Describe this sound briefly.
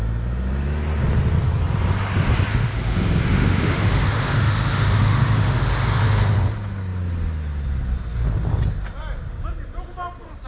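Off-road 4x4 SUV engine revving hard as it climbs a muddy, snowy track, with tyres spinning and throwing mud and snow.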